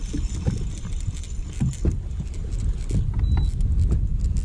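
Wind buffeting the microphone with a heavy low rumble, over irregular light metallic clicking from a Daiwa Revros LT spinning reel as its handle is cranked.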